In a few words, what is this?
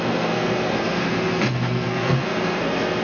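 post driver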